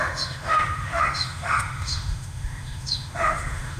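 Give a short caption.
A dog barking.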